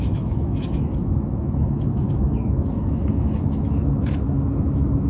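Steady high-pitched chirring of insects in the background, with a few faint taps and rustles as a booklet and wallet are handled and set into a watch box.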